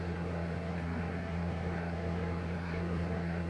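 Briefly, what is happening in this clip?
Light touring aircraft's piston engine and propeller droning steadily at cruise, heard inside the cabin, with an unchanging low pitch.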